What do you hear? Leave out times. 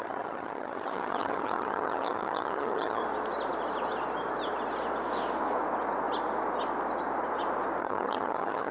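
Small birds giving quick, high chirping calls over a steady background hiss.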